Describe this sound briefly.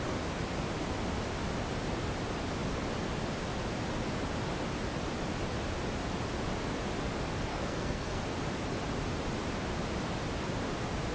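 Steady, unchanging rushing noise, deepest and strongest in the low range, with no engine note, voices or separate events.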